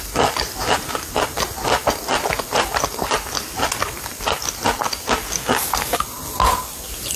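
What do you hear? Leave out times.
Close-up chewing and crunching of wet chalk coated in gray clay paste: a steady, irregular run of crisp crunches.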